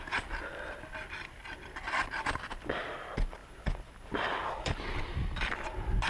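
A winter climber's crampons and ice axe biting into snow and ice: irregular sharp crunching strikes, roughly one a second, with scraping and hard breathing between them.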